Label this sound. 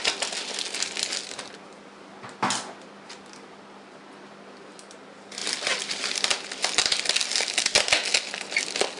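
bubble wrap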